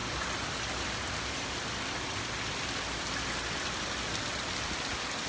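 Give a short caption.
Steady rain falling, an even hiss.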